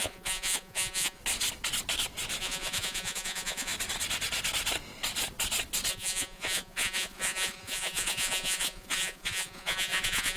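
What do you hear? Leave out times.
Stiff bristle brush scrubbing over leather, working mink oil into the finish: rapid back-and-forth strokes, pausing briefly a few times.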